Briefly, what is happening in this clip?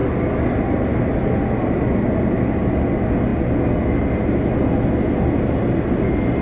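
O gauge model trains running on a large layout: a steady, even rumble of wheels on track with the hum of the hall behind it.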